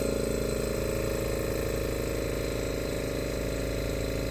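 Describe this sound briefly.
Small airbrush compressor motor running with a steady buzzing hum.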